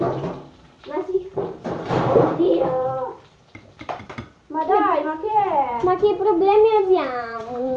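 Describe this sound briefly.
Young girls' voices through most of the stretch, with a metal spatula scraping and knocking against a frying pan as a fried egg is lifted out and put on a plate.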